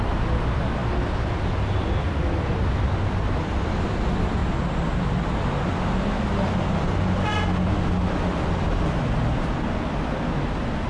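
City street traffic: a steady rumble of passing cars. A short car horn toot comes about seven and a half seconds in.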